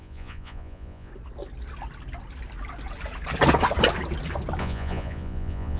Bari old town - Bari old town suck and draw of waves on seafront rikrak
a greatday exploring Bari on our way back to England by train. After a wonderful seafood lunch we relaxed at the water's edge to the sound of the suck and draw of waves through the rikrak. Recorded to Olympus LS4 with roland binaural mics
Bari, Italy, 11 April, 13:31